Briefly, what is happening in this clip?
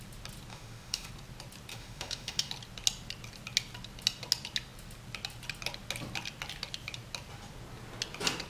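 A plastic spoon stirring powdered milk and water in a glass beaker, clicking and scraping against the glass in quick irregular taps.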